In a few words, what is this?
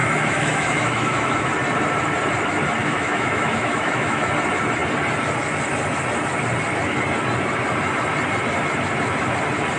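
machinery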